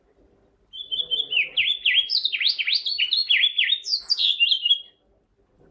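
Caged male house finch singing one rapid warbling phrase of quick down-slurred notes. It starts about half a second in and lasts about four seconds, ending with a few higher notes.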